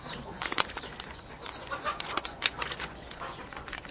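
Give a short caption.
Chickens clucking and birds chirping in rapid short calls.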